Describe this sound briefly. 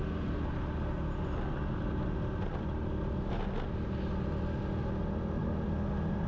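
Motorcycle engine running at a steady speed with road and wind noise, heard from the moving bike.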